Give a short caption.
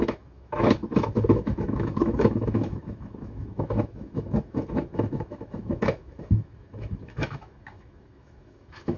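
Screwdriver turning out the screws in the plastic base of a blender: a long run of small clicks, ticks and scraping of metal against plastic.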